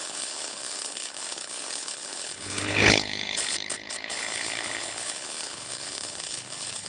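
A power tool's small engine running steadily, revving up briefly about three seconds in, then cutting off abruptly near the end.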